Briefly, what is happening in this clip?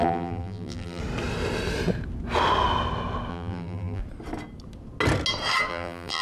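A man breathes out heavily, sighing after a swig from a glass bottle.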